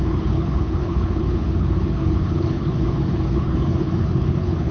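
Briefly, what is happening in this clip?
Metrolink commuter train running, heard from on board.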